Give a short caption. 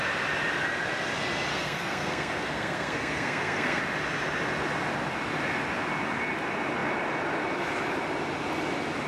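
Jet airliner engines running at low power while the aircraft taxis.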